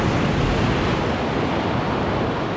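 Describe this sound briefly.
Ocean surf breaking and washing in the shallows, with wind buffeting the microphone.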